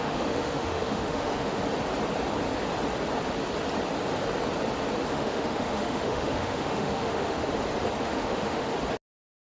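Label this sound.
waterfall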